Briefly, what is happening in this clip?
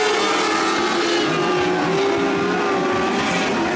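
Several lightning sprint cars racing, their high-revving engines overlapping in a continuous loud drone whose pitches rise and fall as the cars work through the turns and straights.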